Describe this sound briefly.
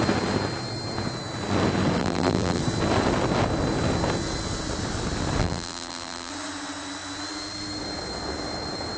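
Tricopter's brushless motors spinning Graupner 9x5 tri-blade propellers in flight.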